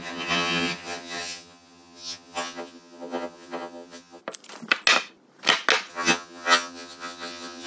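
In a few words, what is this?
glue gun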